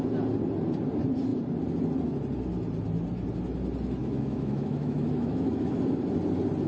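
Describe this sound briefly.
Diesel engine of a SANY STC800S 80-tonne mobile crane, heard from inside the cab, pulling the crane away under load on a hill start.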